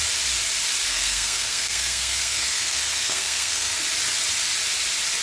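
Chopped onions and red peppers frying in a pan, with a steady sizzle.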